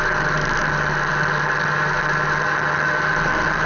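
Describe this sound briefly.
Motorcycle engine running at a steady cruise with a constant hum, mixed with road and wind noise, as heard from a camera mounted on the moving bike.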